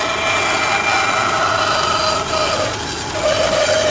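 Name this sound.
power tool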